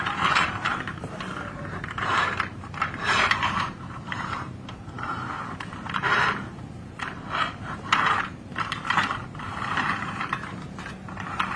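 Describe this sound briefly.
Plastic clicking, rattling and scraping in a series of short, irregular bursts as hands handle a building-block dump truck toy and work its tipping bed.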